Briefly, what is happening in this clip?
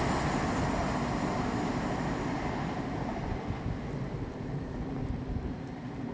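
Great Western Railway Hitachi Intercity Express Train running through the station at speed without stopping.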